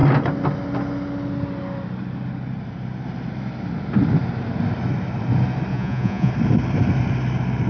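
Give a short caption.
Volvo EC140 crawler excavator's diesel engine running steadily while it digs and loads sand.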